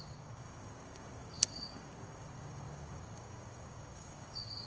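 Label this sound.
bird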